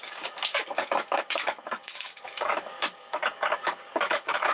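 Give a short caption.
Hand work on a plasterboard and stud-wall job.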